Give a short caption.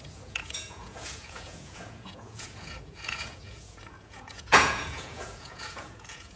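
Hollow bamboo poles lashed with string, knocking and clacking against each other and the concrete floor as they are handled.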